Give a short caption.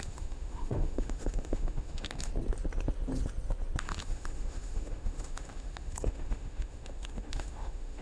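Close-up eating sounds of a soft cream cake: wet chewing and mouth noises, with many short sharp clicks and scrapes of a metal spoon against the plastic box.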